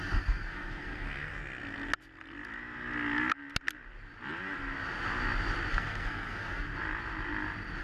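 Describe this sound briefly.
Motocross bike's engine revving hard and rising and falling in pitch as it is ridden flat out around a dirt track.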